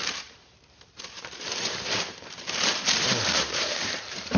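Paper rustling and crinkling as a sneaker is handled in and out of a cardboard shoebox, with a dull thump near the end.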